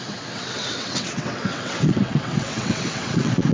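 Wind buffeting the microphone: a faint steady hiss with a few short low gusts about two seconds in.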